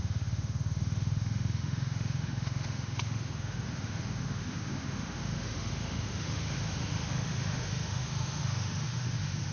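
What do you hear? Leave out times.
A steady low rumble of outdoor background noise, with a few faint scattered clicks.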